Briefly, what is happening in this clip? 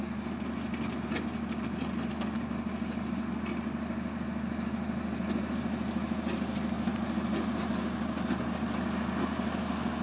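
Old Caterpillar No. 12 motor grader's diesel engine running steadily under load, growing gradually louder as the machine approaches.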